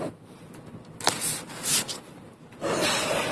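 An Olympus OM10 35mm film camera handled close to the microphone: rubbing and rustling as it is moved about, with two sharp mechanical clicks less than a second apart near the middle.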